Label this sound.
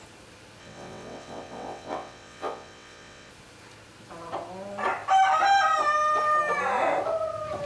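chicken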